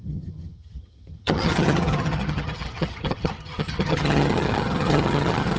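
Craftsman T130 riding mower's Briggs & Stratton engine starting about one and a half seconds in, running unevenly at first and then settling into steady running from about four seconds in, fed only by starting fluid sprayed into the air intake, with no gas hooked up.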